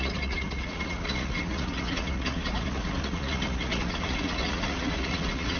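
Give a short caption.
Gear-driven roller sugarcane crusher running steadily, its cast-iron gears and rollers clattering in a dense, even rattle as cane stalks are fed through to be crushed.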